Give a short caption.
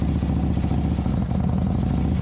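Motorcycle engine running at low revs while riding, a steady low drone.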